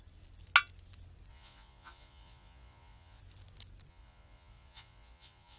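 A wet cast net being lifted and shaken out by hand, giving scattered small clicks and ticks, with one sharp clink about half a second in.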